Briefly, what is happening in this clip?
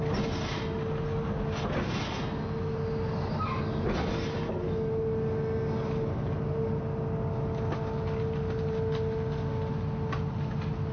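Hitachi ZX210 amphibious excavator's diesel engine running steadily under load, with a constant hydraulic hum over the engine rumble.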